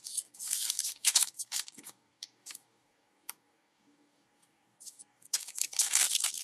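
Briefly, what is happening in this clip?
Foil trading-card pack wrappers crinkling and rustling in several bursts as the packs are handled, with scissors cutting a pack open.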